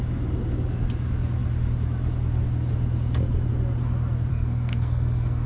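A steady low mechanical hum with a few faint clicks over it.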